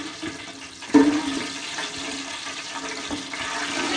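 Hot cooking oil in a kadai sizzling steadily as fried curry leaves are lifted out with a perforated ladle, with a steady low hum in the background from about a second in.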